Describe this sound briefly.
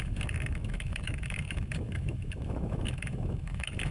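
Wheelchair rolling along a path: a steady low rumble with constant fine crackling and rattling from the wheels over the surface.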